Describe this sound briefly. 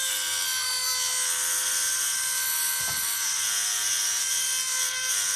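Dremel rotary tool with a metal grinding wheel running at a steady high-pitched whine, with a grinding hiss as it sharpens the bevel of a steel lawnmower blade.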